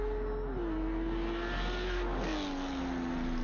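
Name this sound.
car exhaust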